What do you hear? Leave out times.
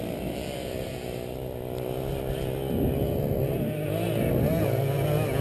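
Dirt bike engine heard from on board, revving hard with its pitch rising and falling through throttle and gear changes.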